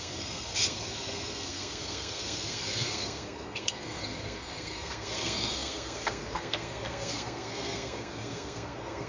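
Red paracord faintly rubbing and swishing as a braided survival bracelet is pulled apart by its release strand and unravels, with two light clicks in the first second.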